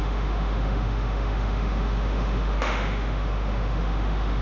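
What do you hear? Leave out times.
Table tennis ball clicking sharply off the table or a bat a few times.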